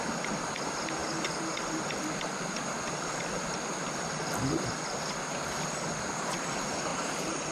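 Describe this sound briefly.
Steady rush of flowing stream water.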